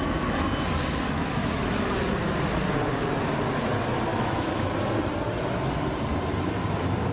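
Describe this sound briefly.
Boeing 737 twin-turbofan airliner flying low overhead on final approach with its gear down.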